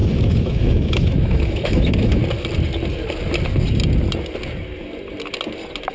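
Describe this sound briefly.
Mountain bike ridden fast down a dirt singletrack, heard from a chest-mounted camera: wind rumbles on the microphone over the noise of the tyres on dirt, with scattered sharp clicks and rattles from the bike.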